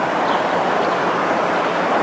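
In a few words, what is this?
ambient noise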